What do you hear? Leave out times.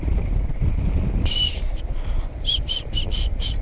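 Wind rush and road noise over the Kymco Xciting S 400's single-cylinder engine running as the scooter is ridden in city traffic.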